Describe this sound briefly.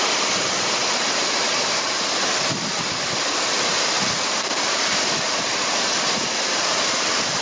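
Steady rush of a waterfall plunging into a pool.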